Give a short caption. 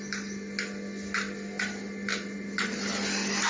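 A wooden match being struck on a matchbox.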